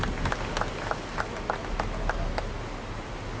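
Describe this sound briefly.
A tour boat's engine running with a steady low rumble, with wind on the microphone and indistinct passenger voices.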